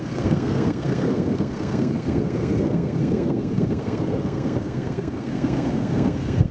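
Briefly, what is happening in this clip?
A vehicle engine running steadily while driving.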